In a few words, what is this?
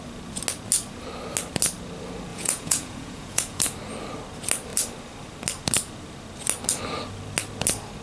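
hand clicks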